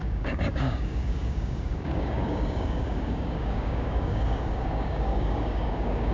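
Steady low rumble of wind buffeting the action-camera microphone, with a few brief clicks a little under half a second in.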